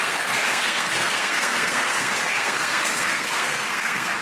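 Large audience applauding steadily, the clapping easing off near the end.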